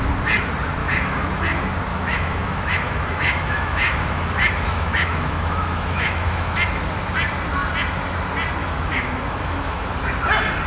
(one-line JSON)
{"title": "Werden, Essen, Deutschland - essen, werden, brehm island", "date": "2014-04-18 15:00:00", "description": "Auf dem Fussweg an der Stadtmauer. Der Klang der Enten, Fussgänger und ein bellender Dackel an einem sonnigen aber windigem Tag.\nProjekt - Stadtklang//: Hörorte - topographic field recordings and social ambiences", "latitude": "51.39", "longitude": "7.00", "altitude": "52", "timezone": "Europe/Berlin"}